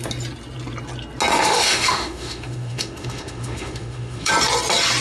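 Metal spoon scraping and clattering against a steel cooking pot while stirring chicken and potato pieces in thick masala. Two strokes about three seconds apart, each lasting about a second, over a low steady hum.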